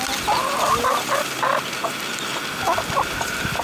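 Mother hen clucking to her chicks: a few short calls that rise in pitch right at the start, then scattered clucks.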